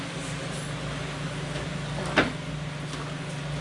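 A steady low mechanical hum over a rumbling background, with one sharp click a little past halfway.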